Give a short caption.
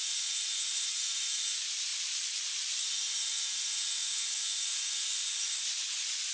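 Steady, even hiss of a belt grinder running, with no low end and no change in level.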